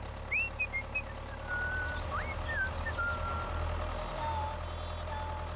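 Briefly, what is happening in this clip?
Tractor engine running with a steady low rumble.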